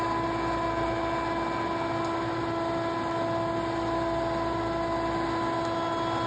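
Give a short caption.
Rockwell pin router running at speed with a steady high-pitched whine while its bit plows a groove in a wooden workpiece.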